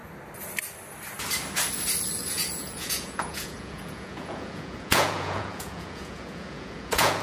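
Pistol shots echoing in an indoor range: two loud shots about two seconds apart in the second half, with several fainter sharp cracks earlier on.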